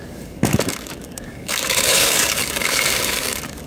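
Bird seed being poured from a container into a hanging bird feeder: a dry, rattling hiss of seed lasting about two seconds, preceded by a brief knock about a second in.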